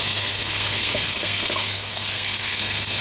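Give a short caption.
Mustard greens sizzling in a hot nonstick wok just after soy sauce goes in, tossed and stirred with a wooden spatula. A steady frying hiss, with now and then a sharp knock or scrape of the spatula against the pan.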